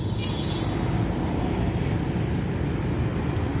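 Steady low rumble of road traffic going by.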